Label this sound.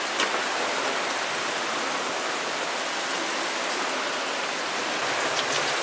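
rain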